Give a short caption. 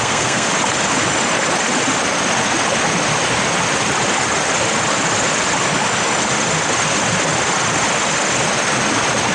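Steady rushing and splashing of a shallow forest stream flowing over rocks. A thin, high, steady whine comes and goes over it for most of the time.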